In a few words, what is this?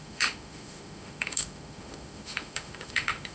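plastic parts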